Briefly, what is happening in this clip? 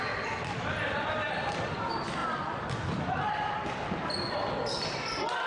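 A basketball dribbled on a hardwood court during play, with short high squeaks of shoes and players' voices calling out, all echoing in a large sports hall.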